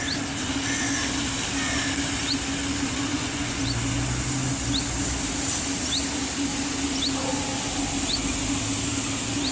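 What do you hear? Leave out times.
Outdoor city-park ambience: a steady low hum of distant traffic.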